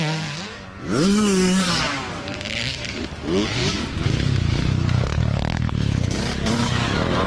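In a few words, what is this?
dirt bike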